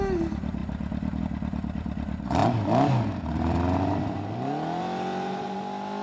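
Motorcycle engine running with a rapid steady pulse, revved twice in quick succession about two and a half seconds in, then rising in pitch and holding steady as it pulls away.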